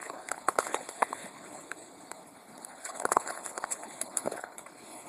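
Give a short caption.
Close rustling and crackling handling noise.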